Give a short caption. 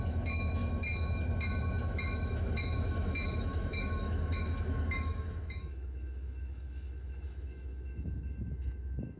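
Indiana Harbor Belt diesel locomotives rumbling past with a bell ringing in quick, regular strokes. Both swell as the engines draw level.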